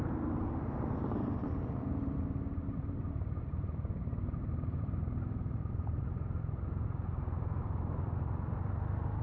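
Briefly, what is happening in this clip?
Triumph Rocket III Classic's 2.3-litre three-cylinder engine running under way at low road speed, heard from the rider's seat.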